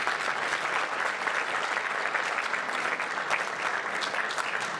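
Audience applauding at the end of a recited poem: many hands clapping in a dense, even patter.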